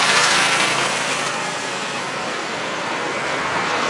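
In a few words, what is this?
surf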